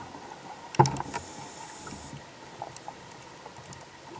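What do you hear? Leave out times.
Scuba diver breathing through a regulator underwater.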